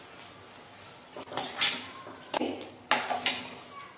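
Steel spoon scraping and knocking against a stainless steel pan while stirring gooseberries in sugar syrup: several short strokes starting about a second in.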